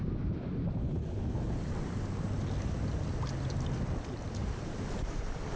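Wind buffeting the camera microphone in a steady, loud low rumble that rises and falls, with sea surf underneath and a few faint clicks around the middle.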